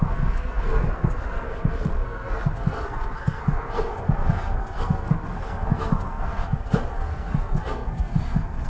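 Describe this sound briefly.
A cyclist's hard, heavy breathing while pedalling uphill, picked up close by a chest-worn lavalier mic, over a steady low rumble of wind on the microphone. Irregular clicks and knocks from the bike come through.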